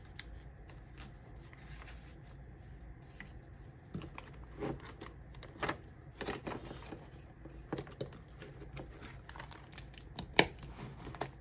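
Paper banknotes and a clear plastic binder pocket rustling and crinkling as bills are folded and slipped into the pocket, with scattered soft taps and one sharp click near the end.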